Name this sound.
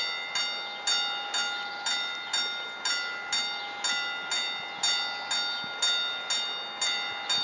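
crossing bell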